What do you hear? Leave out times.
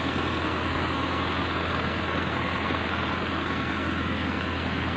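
Tractor engine running steadily, driving a PTO-mounted water pump, with water gushing from the pump's discharge pipe into a concrete irrigation channel.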